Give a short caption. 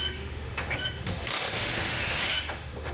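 Auto-shop background noise.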